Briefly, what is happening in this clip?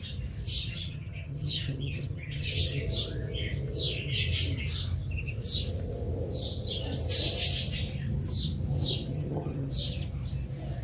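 Small birds chirping: a steady stream of short, high chirps.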